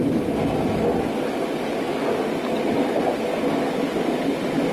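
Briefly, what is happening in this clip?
Passenger train running along the rails, heard from inside the carriage: a steady rumble of wheels and track.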